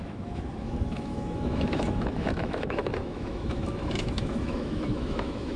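Boat engine idling alongside a wooden dock, a steady low rumble. A cluster of knocks and rattles about one and a half to two and a half seconds in, and a few more near the middle, as spearfishing gear is picked up off the planks.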